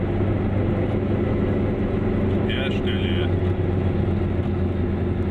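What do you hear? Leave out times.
Car engine and road noise heard from inside the cabin while driving, a steady hum whose note shifts a few times as the speed changes.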